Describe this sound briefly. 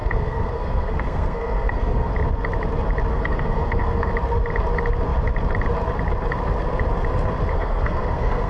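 Bicycle riding at speed on an asphalt path, heard from a handlebar-mounted camera: a steady low rumble of tyres and wind on the microphone, with a steady hum and a light ticking that comes and goes.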